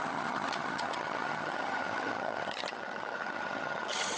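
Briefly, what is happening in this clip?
Outdoor vehicle noise: a steady hum with a thin high whine.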